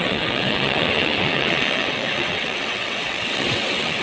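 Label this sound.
ocean surf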